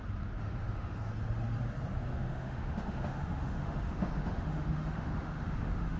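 Heritage tram running, a steady low hum that moves up in pitch around the middle.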